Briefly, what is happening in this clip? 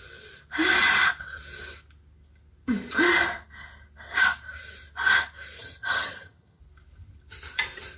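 A person breathing hard in and out through the mouth in a run of short, hissing breaths and gasps, a reaction to the burn of very spicy chilli noodles.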